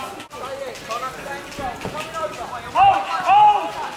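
Shouted voices calling out across an outdoor football pitch, with two loud drawn-out calls near the end. The sound breaks off for an instant about half a second in.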